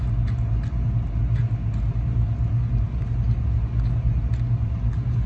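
A steady low mechanical hum and rumble, with faint scattered ticks and rustles of loose birdseed as a cardboard roll is rolled through a plastic tray of seed.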